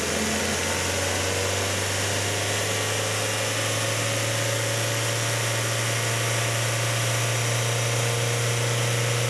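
Ford engine revved up and held steady at about 3,000 rpm in park for an exhaust back-pressure test. The gauge barely moves off zero, which is normal for an unrestricted exhaust.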